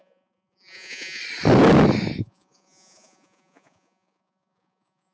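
A loud exhale rushing onto the microphone, building from about half a second in and cutting off sharply a moment later, with a deep rumble at its peak.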